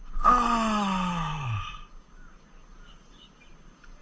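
A man's long, breathy groan, falling steadily in pitch and lasting about a second and a half from shortly after the start: a groan of dismay.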